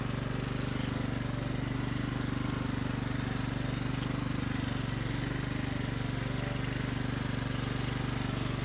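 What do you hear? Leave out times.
Riding lawn mower engine running at a steady, unchanging speed.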